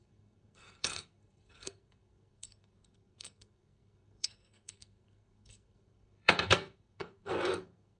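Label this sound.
hand file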